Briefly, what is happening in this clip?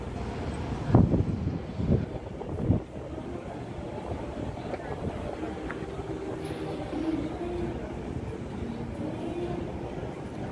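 Outdoor ambience of wind buffeting a phone microphone, with indistinct voices in the background.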